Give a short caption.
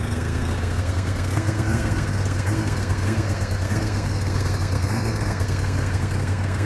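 Old Arctic Cat Phazer snowmobile engine running steadily at idle, its pitch wavering a little; this is its first run in about a year.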